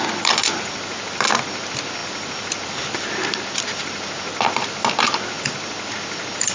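Irregular small metallic clicks and taps of steel tweezers picking up tiny lock pins and setting them into the pin chambers of a dimple lock plug during reassembly.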